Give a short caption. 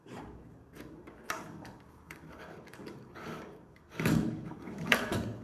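Clicks and knocks of a camera and mounting clamp being handled and re-seated on a MōVI Pro gimbal.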